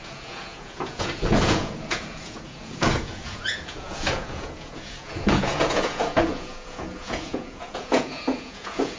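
Wooden cupboard doors being handled, opened and shut: a few separate knocks and bumps, the sharpest about one, two and a half and five seconds in, then a short cluster of knocks and rattles near the end.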